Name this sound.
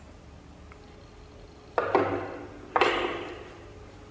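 metal parts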